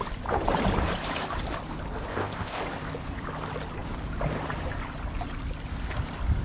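Wind rumbling on the microphone over small waves lapping at the shore, with a faint steady low hum underneath.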